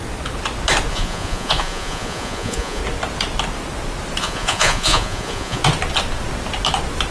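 Computer keyboard being typed on: faint, irregular keystrokes in short runs, with a few louder key presses about a second in and around five seconds in.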